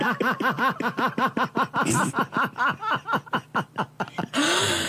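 A woman laughing helplessly: a long run of quick, rhythmic "ha-ha" pulses, about five or six a second, broken near the end by a noisy gasp for breath.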